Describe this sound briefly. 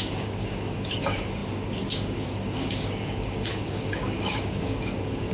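Light, irregular clicks and ticks of fingers and food against stainless steel plates as people eat by hand, over a steady low hum.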